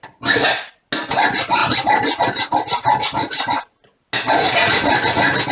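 Hand file rasping back and forth across a stainless steel steak knife blade clamped in a bench vise, reshaping the blade. A run of quick strokes, with a brief pause about four seconds in before it resumes.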